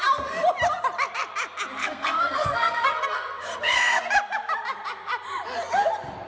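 Laughter from several people at once, with a woman laughing loudly among them.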